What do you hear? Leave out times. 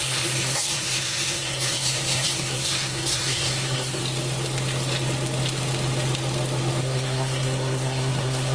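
Egg, onion and rice sizzling in a hot wok as a metal wok ladle stirs and scrapes through them, over a steady low hum.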